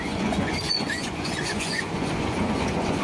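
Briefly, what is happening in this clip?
Komatsu PC300 hydraulic excavator running loud and steady, its diesel engine and machinery clattering with scattered metallic clicks.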